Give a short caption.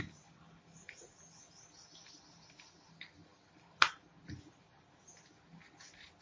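Wooden rolling pin clicking and knocking against a stone countertop as dough is rolled out.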